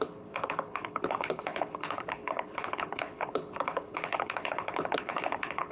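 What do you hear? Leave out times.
Steady touch-typing on a KBDfans 67lite R3 mechanical keyboard with lubed KTT Wine Red linear switches, foam-dampened case and XDA-profile keycaps: a dense stream of deep, muted 'thocky' keystrokes, broken by a few brief pauses.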